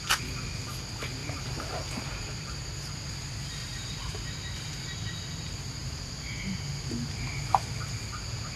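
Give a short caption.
Steady insect chorus in dense vegetation, a continuous high drone at two pitches, with a few faint scattered clicks and taps.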